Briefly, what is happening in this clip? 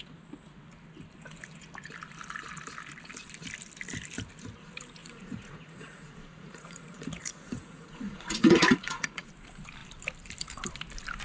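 Metal spoon clicking and scraping against a plastic bowl of boiled fish.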